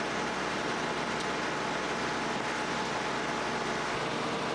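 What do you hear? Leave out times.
Heavy construction machinery on a piling site running steadily, a diesel engine hum with a mechanical hiss.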